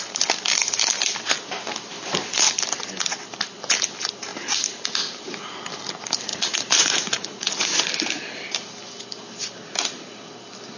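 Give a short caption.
Foil Magic.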